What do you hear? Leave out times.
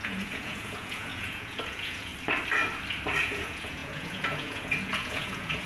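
Wooden spatula stirring a thick yogurt-and-spice masala in a nonstick kadai: irregular soft scrapes and knocks against the pan.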